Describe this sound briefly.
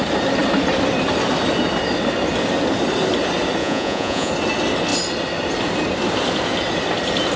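Amtrak Auto Train autorack cars rolling past at speed: a steady, loud rumble of steel wheels on rail with a thin, steady high whine over it and a few sharp clicks.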